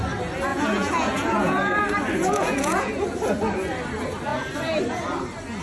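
People talking and chatting, several voices overlapping.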